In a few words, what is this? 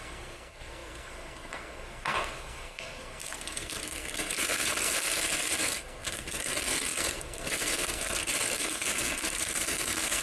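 plastic bag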